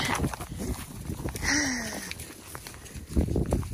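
Footsteps on snow and trampled hay among a herd of beef cattle, with a short low call that falls in pitch about one and a half seconds in and a few dull knocks near the end.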